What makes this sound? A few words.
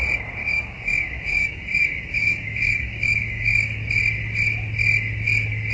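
cricket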